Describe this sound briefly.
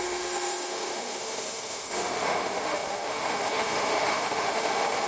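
Small belt sander running, its abrasive belt grinding the edge of a steel meat cleaver held against the contact wheel to sharpen it: a steady motor hum under a scraping hiss of metal on the belt.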